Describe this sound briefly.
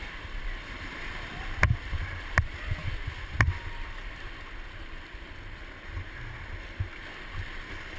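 Whitewater rapids rushing around a kayak.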